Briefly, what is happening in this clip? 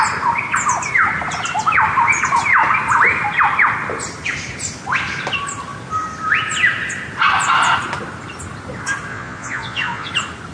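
Several wild birds singing and calling together.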